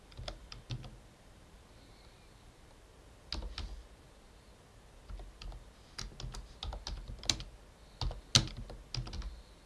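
Typing on a computer keyboard: irregular short runs of keystrokes with pauses between them.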